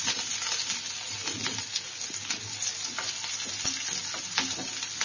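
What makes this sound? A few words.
frying onions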